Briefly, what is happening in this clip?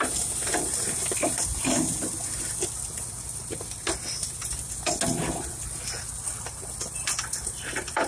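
Metal spatula clinking and scraping against a gas grill's cast grate and a foil pan as burgers are lifted off, in scattered faint knocks.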